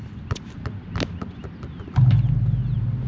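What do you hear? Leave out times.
Nike Jordan Hyper Grip 4P rubber basketball bouncing again and again during shooting practice: sharp, irregularly spaced bounces over a steady low hum.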